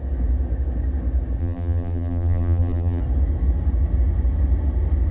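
Diesel freight locomotive's engine rumbling as it pulls away from its cut of cars. Near the end, a short sharp blast of air as the brake air hose between locomotive and car snaps apart.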